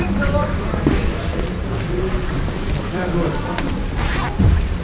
kirchenbesucher auf platz vor kircheen eingang nach der sonntagsmesse im frühjahr 07
soundmap nrw: social ambiences/ listen to the people - in & outdoor nearfield recording